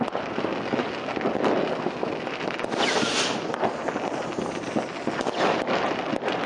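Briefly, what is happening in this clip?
Fireworks and firecrackers going off all over a town: a continuous crackle of many distant bangs and pops.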